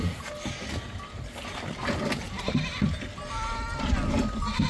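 Penned flock of livestock bleating, several wavering calls mostly in the second half, with a few dull knocks about halfway through.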